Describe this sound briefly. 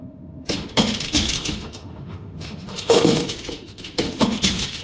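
African grey parrot playing with a plastic toy ball, setting it rattling and clinking in three bursts of quick clicks.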